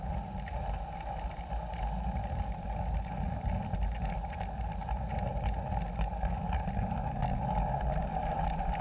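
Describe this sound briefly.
Model train running along the track as heard by the camera riding on it: the small electric motor hums steadily over a low rumble of wheels on rail, with scattered clicks from joints and pointwork.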